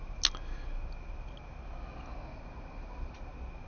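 A single sharp click about half a second in, followed by a few faint ticks, over a low steady hum and a faint steady high tone.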